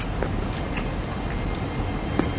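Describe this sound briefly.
Hitachi Class 800 Azuma train moving slowly at low speed, giving a faint steady low rumble with a few light clicks.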